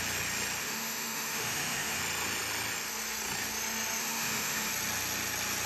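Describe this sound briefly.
Jigsaw running steadily, sawing through a laminate (Formica) countertop with a blade that cuts on the down stroke to keep the laminate from chipping.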